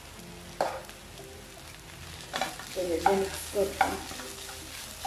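Wooden spatula stirring and mashing potato filling in a non-stick pan, scraping across the pan with a few sharper knocks, mostly in the middle of the stretch, over a faint sizzle of frying.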